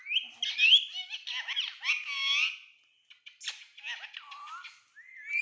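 Indian ringneck parakeet talking in a high-pitched voice: a run of short word-like phrases with sliding pitch, a brief pause about halfway, and a rising whistled note near the end.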